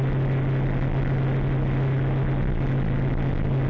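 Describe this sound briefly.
2016 Kawasaki ZX-10R's inline-four engine, breathing through a de-catted aftermarket exhaust, running loud at a steady pitch while the bike cruises, with no rises or drops in revs.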